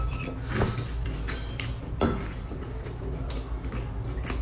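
Chopsticks clinking against a stainless-steel-lined bowl: a series of sharp clinks at uneven intervals, some ringing briefly, the loudest about two seconds in.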